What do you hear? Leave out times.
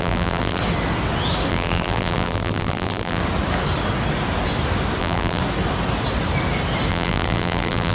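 Steady rushing of flowing water, with songbirds over it.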